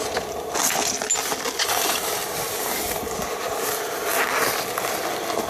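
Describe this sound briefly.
Rustling and handling noise from a handheld camera carried through long grass, with scattered light clicks over a faint steady hum.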